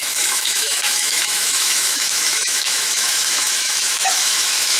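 Sliced white onion sizzling steadily in hot oil in a nonstick frying pan, being sautéed, with scattered sharp crackles through the hiss.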